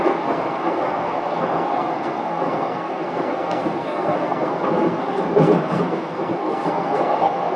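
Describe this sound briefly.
Running noise heard inside a JR East E233-7000 series motor car (MoHa E233-7430): a steady rumble of wheels and motors with scattered clicks from the rail joints.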